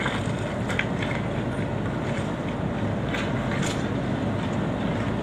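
Truck engine running as a load of wood chips pours out of the back of the trailer, a steady rushing with a few faint knocks.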